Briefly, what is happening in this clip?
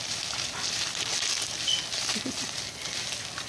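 Hand kneading and squeezing white slime, giving irregular sticky clicks, pops and crackles.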